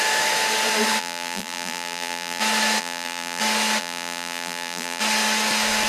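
Battery-powered Paw Patrol bubble blower's fan motor whirring steadily with a constant hum, with a few faint pops of bubbles bursting on the microphone.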